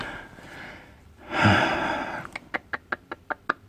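A man's loud breathy exhale, like a sigh, about one and a half seconds in, followed near the end by a quick run of about eight light clicks.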